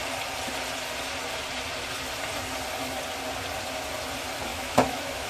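Besan-coated okra strips deep-frying in hot oil in a steel kadai on a high flame: a steady sizzle. About five seconds in, a single sharp clink of a utensil against the pan.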